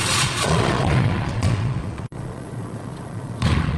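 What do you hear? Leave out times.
Basketball dribbled on a hardwood gym floor, bouncing repeatedly with echo from the hall.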